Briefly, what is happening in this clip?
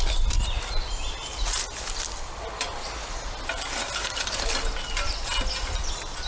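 Small birds chirping.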